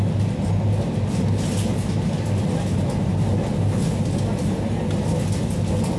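ED9MK electric multiple unit in motion, heard from inside the passenger car: a steady low rumble and hum, with a few faint clicks and rattles.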